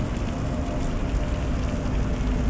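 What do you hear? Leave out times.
Steady low street-traffic rumble, with a hum that slowly drops in pitch throughout.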